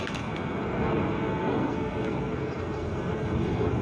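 Steady low rumble of distant engine noise, with a faint steady hum and a couple of light clicks.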